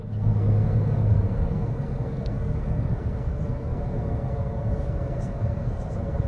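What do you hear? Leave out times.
Road noise inside a moving car's cabin: a steady low rumble of the engine and tyres on the motorway.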